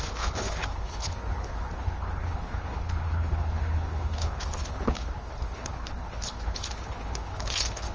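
Cardboard box and small plastic packaging being handled and crinkled, a string of irregular sharp crackles and rustles over a steady low hum.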